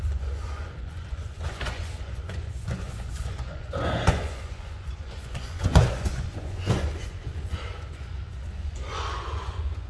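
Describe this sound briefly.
Irregular thuds and shuffles of bare and padded feet on foam mats and of gloved punches during MMA sparring, a few sharper hits standing out, over a steady low hum.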